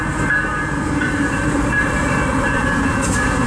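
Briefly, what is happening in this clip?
Train running past: a steady rumble of wheels on rail.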